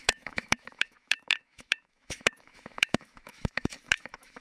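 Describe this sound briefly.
Schipperke's metal collar tags clinking and jingling in quick irregular clicks as the dog trots and sniffs over rocky gravel, with paws scuffing stones.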